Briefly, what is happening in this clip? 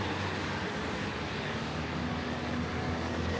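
Street traffic.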